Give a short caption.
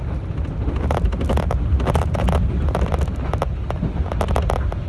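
Cabin sound of a 211 series electric train running along the line: a steady low rumble of wheels on rails.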